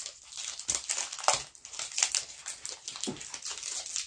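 Foil booster pack wrapper crinkling as the cards are pulled out of it, in a run of irregular crackles.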